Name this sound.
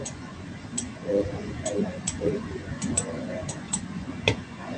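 stylus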